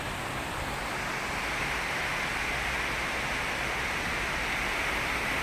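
Heavy rain pouring down steadily, a dense hiss that grows a little louder about one and a half seconds in.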